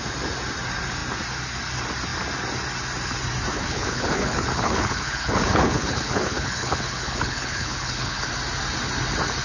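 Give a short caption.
The Peterbilt 357 truck's diesel engine runs steadily, driving the hydraulic inspection boom as it swings. Wind buffets the microphone in gusts.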